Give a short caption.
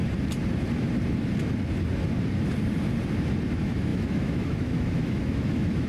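Steady low roar inside the cabin of a Boeing 787-8 airliner on final approach: its Rolls-Royce Trent 1000 engines and the rush of air past the fuselage, heard from a window seat over the wing.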